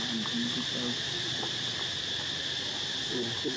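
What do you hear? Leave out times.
Steady forest insect chorus, a constant high buzz.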